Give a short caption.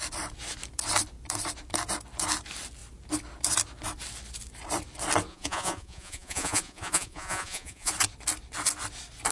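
Quill pen writing, its nib scratching in quick, irregular short strokes with brief pauses.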